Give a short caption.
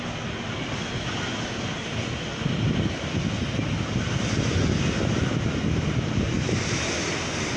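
Freight train of loaded tank wagons rolling past behind a diesel locomotive.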